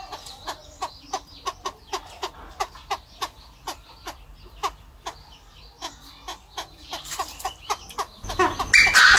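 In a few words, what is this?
francolin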